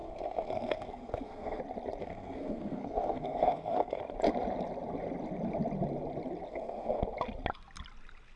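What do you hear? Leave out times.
Muffled rushing and gurgling of river current heard through a submerged action camera, with a few sharp clicks.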